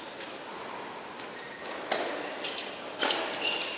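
Tennis ball struck back and forth by rackets during a doubles rally, several sharp hits, the loudest about two and three seconds in, each ringing on in a large hall, with short shoe squeaks on the hard court.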